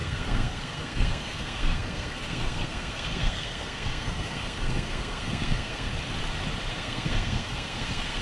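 Wind buffeting the action camera's microphone in irregular low gusts, over the steady rushing hiss of a shallow stream running over rocks.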